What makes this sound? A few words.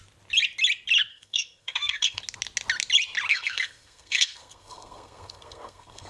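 budgerigar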